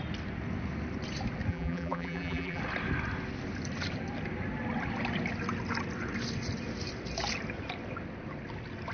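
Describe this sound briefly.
Hands stirring and rubbing long-grain rice in a large vessel of water, with irregular sloshing and trickling that swells louder a few times as handfuls are lifted and dropped back.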